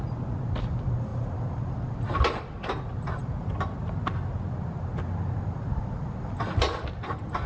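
Sharp clacks, the loudest about two and six and a half seconds in, as the propeller of an Aeronca Chief light aircraft is pulled through by hand for a cold start, its engine not yet firing. A low steady rumble runs underneath.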